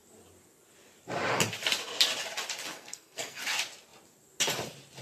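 Salad being stirred and broken up with a plastic fork in a plastic salad bowl: rustling of leaves and knocking and scraping of plastic, in a long burst about a second in and two shorter bursts later.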